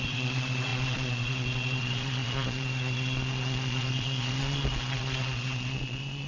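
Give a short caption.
Multirotor drone's brushless motors and propellers running in flight, heard from the GoPro mounted on the craft.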